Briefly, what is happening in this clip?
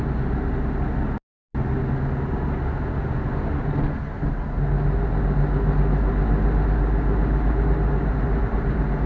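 A car's engine and road noise heard from inside the cabin while driving.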